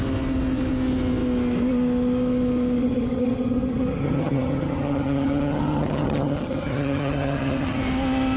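Race car engine running at a steady, sustained pitch on track, a continuous droning note that rises and dips briefly about six and a half seconds in.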